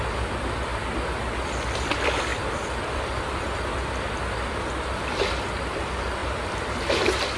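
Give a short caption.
River water flowing steadily.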